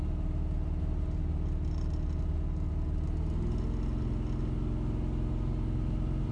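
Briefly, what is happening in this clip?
Cammed small-block Chevy V8 running through long-tube headers and a loud turn-down exhaust, heard from inside the truck's cab while cruising.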